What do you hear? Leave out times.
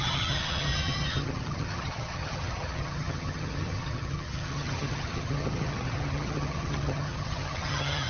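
Sportfishing boat under way: engines running with a steady loud rumble, mixed with rushing water and wind on the microphone. A few short high-pitched calls or squeals rise over it.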